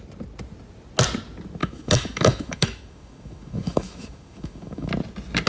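Handling noise: a string of sharp clicks and light knocks as the camera and LEGO model are handled and moved. There is one strong click about half a second in, a quick cluster of four around two to three seconds, and smaller taps near the end.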